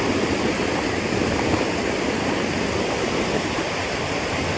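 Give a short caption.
Steady rushing noise of flowing water, like a stream.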